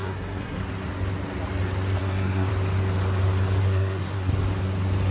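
Pontoon boat under way: a steady low engine hum with a constant rush of wind and water.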